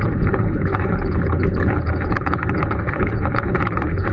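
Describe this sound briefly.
Polaris RZR side-by-side's engine running at low speed as it crawls over a rocky trail, with frequent knocks and rattles from the vehicle jolting over the rocks.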